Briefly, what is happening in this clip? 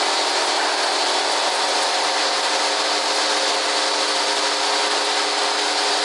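Right-angle milling head on a boring and milling machine face-milling a steel plate: steady cutting noise with several steady tones humming over an even hiss.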